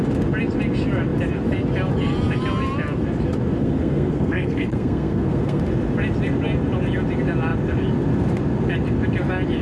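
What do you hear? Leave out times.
Steady cabin noise of an Airbus A320-200 airliner on final approach, its engines and rushing air heard from a window seat over the wing, low and even throughout.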